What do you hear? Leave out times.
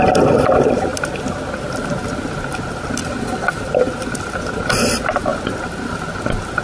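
Underwater sound picked up by a dive camera.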